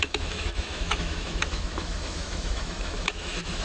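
Narrow-gauge steam train, led by a Baldwin 2-8-0 Consolidation locomotive, passing at a distance: a steady low rumble with a few sharp clicks, the loudest about three seconds in.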